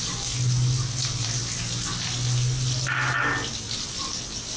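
Chopped onion sizzling in hot oil in a kadai, a steady hiss with a low hum underneath, and a short louder sound about three seconds in.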